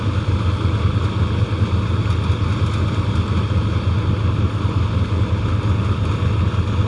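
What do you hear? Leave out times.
Combine harvester running with its grain-unloading auger working, together with a tractor's engine beside it, making a steady low drone with no change.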